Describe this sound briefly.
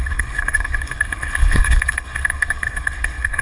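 Wind rushing over the microphone and the rattle and rumble of a mountain bike descending a rough dirt trail.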